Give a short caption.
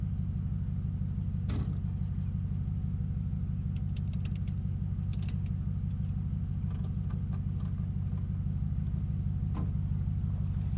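Pickup truck engine idling steadily.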